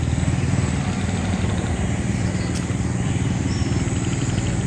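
Steady low drone of an engine running at constant speed.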